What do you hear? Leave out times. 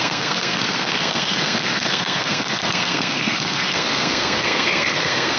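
Small open wood fire crackling, with scattered sharp pops over a steady hiss.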